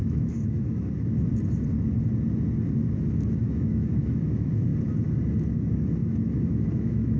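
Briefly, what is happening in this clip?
Cabin noise of a Boeing 737-900 climbing after takeoff: its CFM56-7B turbofan engines at climb power and the rush of air over the fuselage, a loud, steady noise with a low hum.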